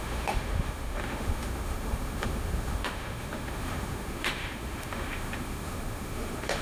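Baseballs popping into leather gloves during a game of catch. About five sharp pops come at irregular intervals, two of them in quick succession near the end.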